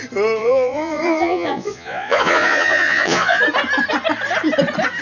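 Two women laughing hard. About three seconds in comes a single sharp smack, an empty plastic bottle swung in the game.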